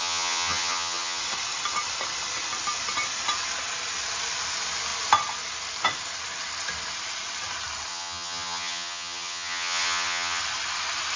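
Chopped tomatoes and their juice sizzling in a hot stainless wok with seared beef, a steady frying hiss that swells as they land. There are two sharp clicks about five and a half seconds in, then a slotted spatula stirring and scraping the pan near the end.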